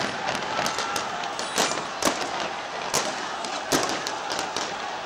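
Scattered gunfire: irregular sharp cracks, with a few louder shots roughly a second apart, over a steady street din.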